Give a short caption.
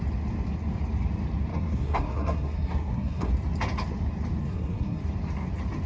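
Beneteau motorboat's engine running steadily at low speed, a low rumble.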